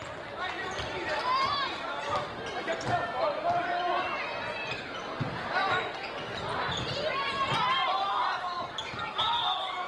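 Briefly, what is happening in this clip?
A basketball being dribbled and bouncing on a hardwood court during play, a quick series of sharp bounces, over a constant hubbub of indistinct voices from players and spectators in the gym.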